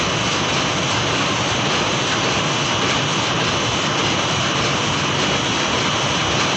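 Steady, fairly loud hum of running machinery, even throughout with no rhythm or change.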